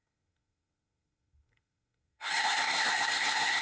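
Battery-powered Handy Stitch handheld sewing machine running and stitching through cardstock: a loud, steady motor buzz with a fast, even pulsing of the needle strokes. It starts after about two and a half seconds of near silence.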